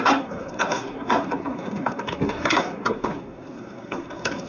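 Scattered clicks and knocks, with some scraping, as an Intel Pentium Pro CPU is handled and seated into its Socket 8 socket on the motherboard.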